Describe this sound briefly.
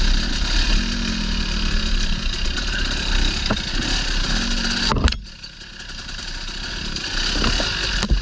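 Dirt bike engine running under constantly changing throttle, its pitch rising and falling.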